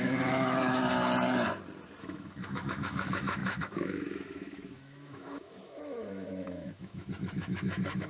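Two male brown bears growling at each other in a territorial face-off. A long, loud, steady growl comes first, followed by quieter rattling, pulsing growls and one that falls in pitch.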